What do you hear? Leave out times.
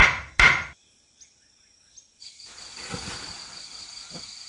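Hammering on wood.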